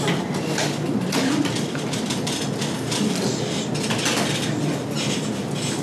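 Classroom room noise: a steady background hiss with scattered light clicks and taps at irregular intervals.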